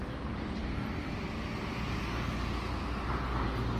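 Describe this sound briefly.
Road traffic noise: vehicles passing on a nearby road, a steady rush with a low hum that swells and fades.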